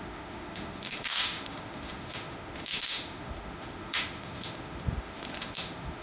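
Adhesive tape being pulled off its roll and torn to secure a gauze dressing: two short tearing noises, about a second in and about three seconds in, followed by lighter clicks and crackles as the tape is handled.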